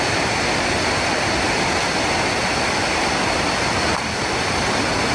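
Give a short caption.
Steady rushing of a waterfall, with a faint high whine over it for the first two thirds.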